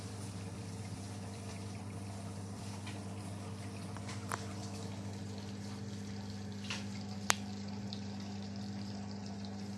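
LG WD-80490S front-loading washing machine running a wash, laundry tumbling and water sloshing in the drum over a steady machine hum. There is one sharp click about seven and a half seconds in, and near the end part of the hum stops while a lower hum carries on.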